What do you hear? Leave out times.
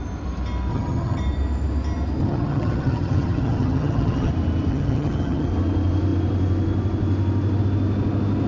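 EMD diesel switcher locomotive working under load.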